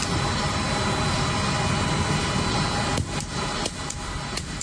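Steady low rumble of running machinery in a ship's engine room, with a handful of sharp metallic clicks in the second half as a long torque spanner is worked on the injector's lock nut.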